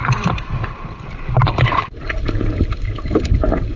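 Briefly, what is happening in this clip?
Sea water sloshing and gurgling around a small fishing boat, with a steady low rumble and scattered sharp knocks from handling the net and the catch on board.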